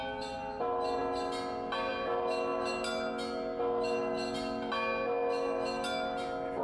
St.Volodymyrs Cathedral, Tarasa Shevchenko Blvd, Kyiv, Ukraine - Easter Sunday Bells
zoom recording of bells as Orthodox families line for blessing outside St.Volodomyr's on Easter Sunday
8 April 2018